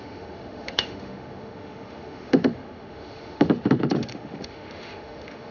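Hard gear knocking and clattering in a plastic fishing kayak: a single knock about a second in, another halfway through, and a quick run of clatters shortly after, over a steady low hiss.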